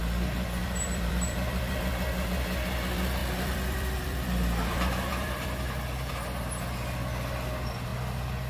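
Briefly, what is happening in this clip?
Heavy diesel engine of earthmoving machinery running steadily, its pitch shifting a little now and then.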